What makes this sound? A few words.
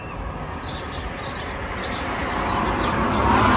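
vehicle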